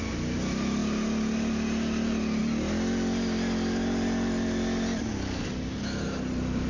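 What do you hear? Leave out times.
V-twin ATV engine under way at close range, revving up and easing off again and again as the throttle is worked on a muddy track.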